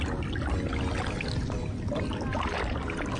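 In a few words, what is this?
water splashing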